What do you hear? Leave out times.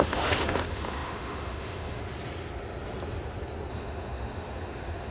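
Insects chirring in a faint, steady high tone.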